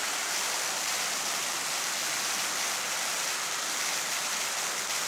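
A long string of Chinese firecrackers going off in a loud, dense, continuous crackle that cuts off right at the end.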